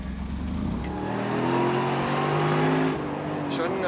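Mercedes-Benz SLR McLaren Roadster's supercharged 5.5-litre V8 accelerating. The engine note climbs for about two seconds, then drops about three seconds in.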